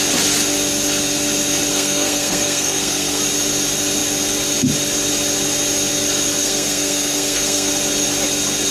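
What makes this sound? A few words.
machine hum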